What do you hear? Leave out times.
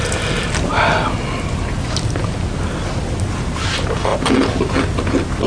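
A person biting and chewing spicy fried chicken with rice and lettuce close to the microphone, with many short crunches.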